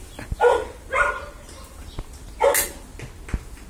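Bodeguero Andaluz dog barking in short single barks, three of them spaced unevenly over a couple of seconds.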